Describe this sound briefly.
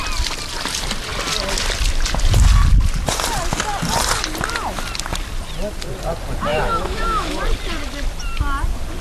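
A dog whining in short, high, rising-and-falling whimpers, in clusters.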